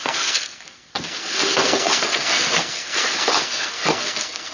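Plastic air-cushion packing and polystyrene rustling and crackling as parts are pulled out of a cardboard box, starting about a second in.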